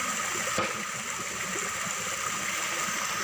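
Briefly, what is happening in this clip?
Running water from a small forest stream, a steady rushing splash with a constant high-pitched drone over it. The sound jumps abruptly several times as one clip gives way to the next.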